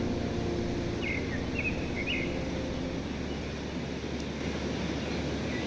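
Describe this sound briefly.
Riverside outdoor ambience: a steady noise of wind and flowing water.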